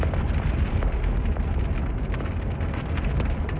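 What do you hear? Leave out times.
Heavy rain pelting the car's roof and windscreen in countless sharp taps, over the low rumble of the car driving on the wet road.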